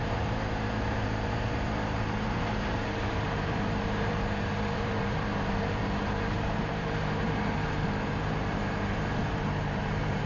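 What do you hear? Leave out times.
2020 Yamaha SMax scooter's 155 cc single-cylinder engine running steadily at cruising speed, with wind and road noise over it.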